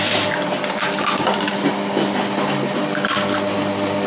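Eggshell crackling as a hen's egg is prised open by hand over a glass jug. There are a few faint clicks and a sharper one about three seconds in.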